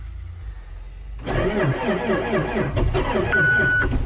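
The 8.7-litre Iveco diesel of a New Holland T8.330 tractor being cranked over by its starter, beginning about one and a half seconds in. It turns over in an even rhythm without firing: a cold start at minus 10 with no block heater, and the starter is running off a jump-start booster pack because the batteries are dead. A short, steady high beep sounds over the cranking near the end.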